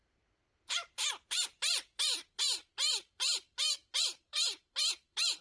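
A Quaker parrot (monk parakeet) giving a rapid, regular run of short harsh squawks, about two and a half a second, starting about half a second in.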